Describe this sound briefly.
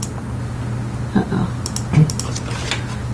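Computer keyboard keystrokes: a few short bursts of clicks over a steady low hum.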